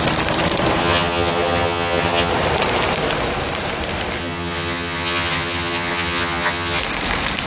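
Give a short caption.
Pepper rice sizzling in a hot pan: a steady hiss thick with small crackling pops.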